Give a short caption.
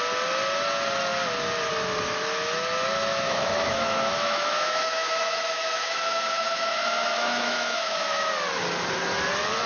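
FPV quadcopter's electric motors and propellers whining steadily, the pitch sagging and rising with the throttle.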